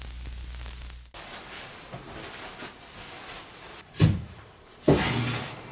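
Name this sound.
chair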